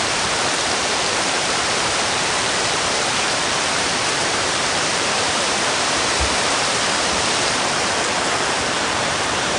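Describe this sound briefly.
Heavy rain falling steadily onto a river's surface, a dense even hiss that does not let up.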